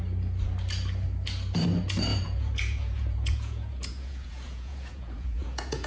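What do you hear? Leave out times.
Eating sounds: a metal spoon clinking and scraping in a ceramic dish, with wet chewing and mouth smacks as a watermelon fruit salad is eaten.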